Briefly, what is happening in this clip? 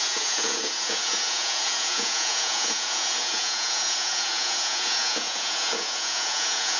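Electric hand mixer running steadily at one speed, its beaters churning a crumbly cake mixture in a plastic bowl, with a thin high whine from the motor. Irregular short knocks come through as the beaters strike the bowl.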